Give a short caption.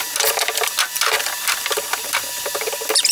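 Old subfloor being pried up with pry bars.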